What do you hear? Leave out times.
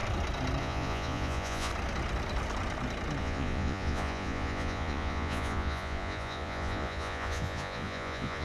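Scania P114 380 truck's straight-six diesel idling steadily.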